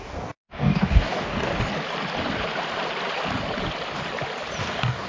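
Water running in a stream channel: a steady wash of noise, after a brief cutout about half a second in.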